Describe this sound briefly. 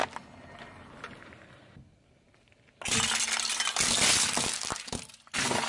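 Car tyre crushing brittle objects, which crack and break in three crunching bursts.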